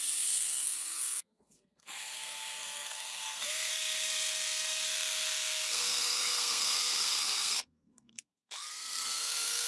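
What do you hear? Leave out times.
An angle grinder with an abrasive disc grinding rust off a steel sword blade, its motor pitch wavering under load across several cuts.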